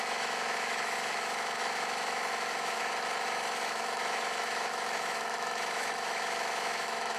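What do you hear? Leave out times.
Cheddar Puffin Mk1 model steam plant running steadily under live steam: the small steam engine makes a fast, even mechanical rattle together with the boiler's gas burner.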